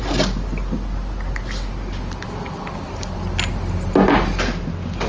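Small drill parts being handled by hand: faint clicks and rubbing, a light knock about half a second in and two sharp knocks, the loudest sounds, about four seconds in, over a low steady hum.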